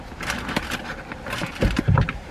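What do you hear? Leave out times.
Rustling and light knocks of small items being handled and packed away inside a parked car.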